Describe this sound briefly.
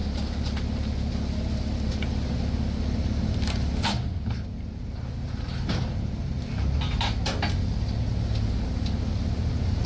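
Forklift engine running steadily under load, with several sharp knocks and clunks spread through it.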